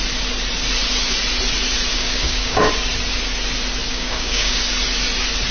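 Yogurt-marinated chicken sizzling with a steady hiss on a hot electric contact grill, with a single light knock about two and a half seconds in.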